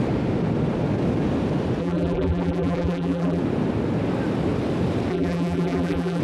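Ocean surf breaking and washing over a rocky reef shore: a steady, full rush of waves that fades out quickly at the very end.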